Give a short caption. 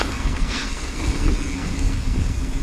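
Mountain bike riding fast down a dirt and gravel trail: tyres rolling over loose dirt and wind buffeting the camera's microphone, with the bike rattling and knocking over bumps.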